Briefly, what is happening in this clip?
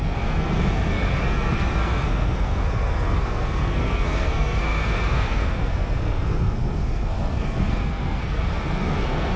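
Steady low road and wind rumble from a car driving along.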